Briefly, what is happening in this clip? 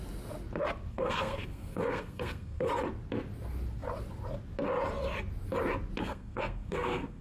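A utensil scraping and stirring around a pot of chocolate, cream and butter melting over boiling water in a bain-marie.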